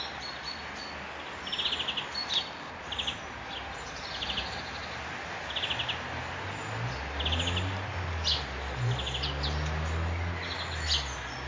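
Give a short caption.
Young blue tits calling.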